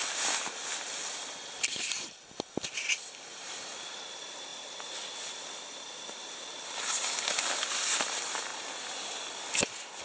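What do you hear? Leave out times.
Steady hiss of a gas burner under a lidded cooking pot.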